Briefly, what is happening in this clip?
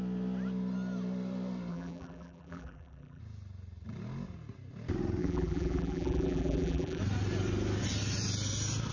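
Off-road side-by-side buggy's engine running as it drives across a grassy field, its pitch rising and falling with the throttle.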